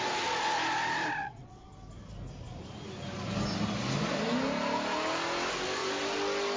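Car doing a burnout: the engine revs high while the tyres squeal and skid, in two loud stretches; the engine pitch climbs through the second, and each stretch cuts off suddenly.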